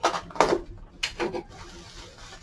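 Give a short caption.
Bubble wrap and blue painter's tape being handled and cut open to unwrap a small china bowl.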